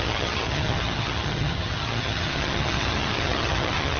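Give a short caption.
Small waves breaking and washing up a sandy beach, the rush of surf swelling and ebbing. Wind buffets the microphone underneath.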